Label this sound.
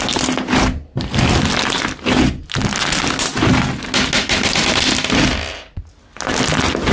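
slime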